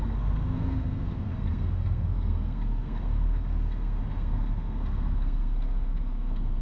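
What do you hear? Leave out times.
Semi truck's diesel engine running steadily at low speed, heard from inside the cab, as the tractor-trailer is slowly backed up.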